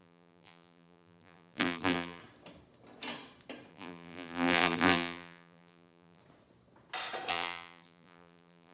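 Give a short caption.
Kitchen handling clatter: a metal baking pan and kitchenware being knocked and set down, with a drawer or cabinet worked, in several separate bursts.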